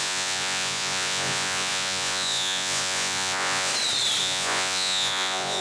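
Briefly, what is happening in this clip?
A string of firecrackers going off in a dense, continuous crackle, loud throughout.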